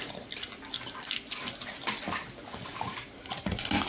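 A dog chewing a treat held between its paws: faint, irregular chewing clicks and smacks, with a louder run of them near the end.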